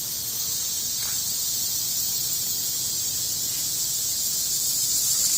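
A steady, high-pitched chorus of insects, growing louder near the end.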